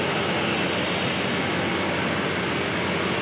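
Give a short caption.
Steady hiss of electric arc welding on the joint between a steel pipe tee and a flange, running evenly without breaks.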